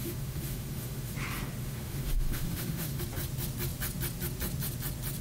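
Pencil strokes scratching across drawing paper in a quick back-and-forth hatching rhythm, laying in shading. The strokes are sparse at first, then settle into about four a second after a soft bump about two seconds in.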